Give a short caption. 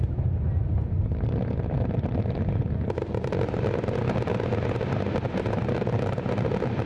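Fireworks display at full barrage: many shells bursting together in a dense, continuous crackle over a deep rumble.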